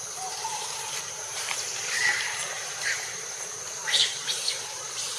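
Steady high-pitched insect chorus, a continuous buzzing drone, with a few short scratchy clicks about three and a half seconds in.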